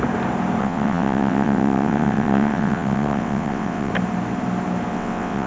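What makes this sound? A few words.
engine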